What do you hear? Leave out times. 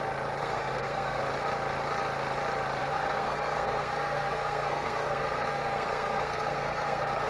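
A small engine running steadily.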